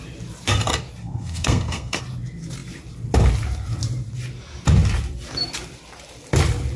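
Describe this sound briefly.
A hoe chopping into the soil to dig a planting hole.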